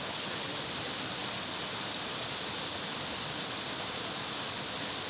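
Whitewater rapids pouring over a rock ledge close to the microphone: a loud, steady rush of churning water.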